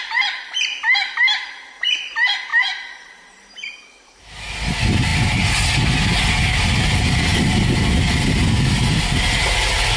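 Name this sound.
steam train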